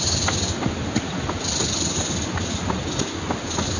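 Outdoor insect chorus: a steady high-pitched hiss that swells and eases every second or so, with a few faint light clicks.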